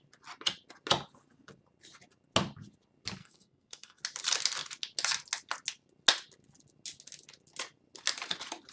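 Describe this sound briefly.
Wrapper of an Upper Deck Series 1 hockey card pack being torn open and crinkled, in a run of short crackling rustles, with light clicks of cards being handled between them.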